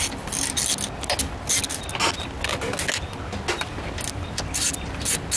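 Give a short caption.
A head gasket scraping and clicking against the steel head studs as it is worked down onto a diesel engine block, with a small hand tool clinking now and then. The clicks and scrapes are irregular and sharp.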